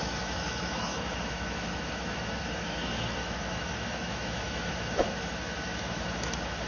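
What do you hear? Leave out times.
Steady low hum and hiss of room noise.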